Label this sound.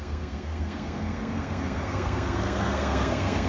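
bus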